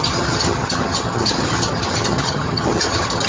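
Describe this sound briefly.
A hand vegetable peeler scraping the skin off a cucumber: a long run of short, irregular scrapes and clicks, over a steady low hum.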